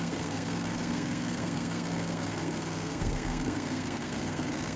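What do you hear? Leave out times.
Supercharged Top Fuel drag boat engine running steadily at idle, loud and even.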